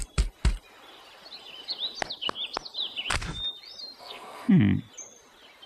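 Forest soundscape of birds chirping in quick, short rising and falling calls, broken by sharp clicks or taps: three in quick succession at the start and a few more between one and a half and three seconds in. A short low falling sound comes about two thirds of the way through and is among the loudest moments.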